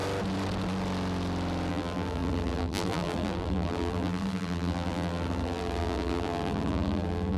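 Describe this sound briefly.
Birkin S3 engine heard from on board, revving up and falling back through gear changes, with a few quick throttle blips shortly before it slows.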